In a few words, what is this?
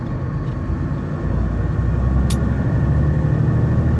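truck engine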